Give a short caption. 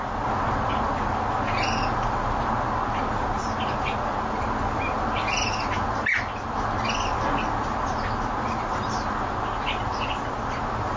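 European bee-eaters calling.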